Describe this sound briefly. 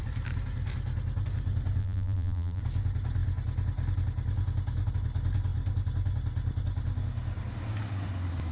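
Kawasaki ZX750 A1 (GPz750) motorcycle's inline-four engine, an old bike brought back into running order.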